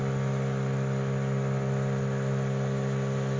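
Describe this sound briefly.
Outboard motor of a small river taxi boat running steadily at cruising speed, a constant drone that does not change in pitch, with water rushing along the hull.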